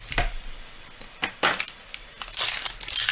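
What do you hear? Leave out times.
Hockey card pack wrapper being torn open and crinkled by hand: scattered sharp ticks and short rips.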